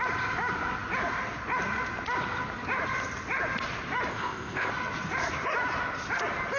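A dog barking in a steady series, about two to three barks a second, getting louder and more rapid near the end.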